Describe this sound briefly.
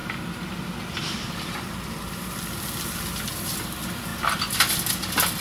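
JCB backhoe loader's diesel engine running steadily under hydraulic load while its backhoe bucket dumps soil into a steel tractor trailer.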